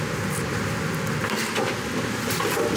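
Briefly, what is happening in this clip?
Steady low background noise of a working auto repair shop.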